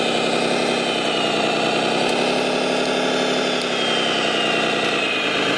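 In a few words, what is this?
RC bulldozer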